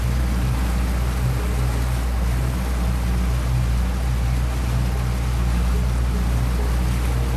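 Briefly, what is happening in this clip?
60 hp outboard motor running steadily at cruising speed, pushing a small boat along, with the rush of wake and water under the hull.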